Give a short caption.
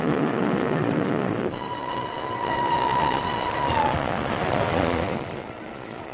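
Steam locomotive running with a steady rushing clatter.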